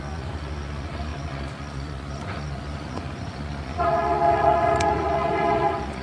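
BNSF freight locomotive's horn sounding a chord of several steady tones: a fading note at the start, then a louder blast about two seconds long beginning a little past halfway, over a low steady rumble.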